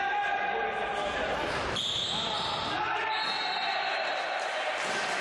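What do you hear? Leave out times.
Indoor hockey match: players' sticks click against the ball and on the hall floor again and again, while players call out to one another, with the echo of a large sports hall.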